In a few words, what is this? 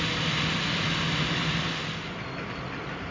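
fire truck siren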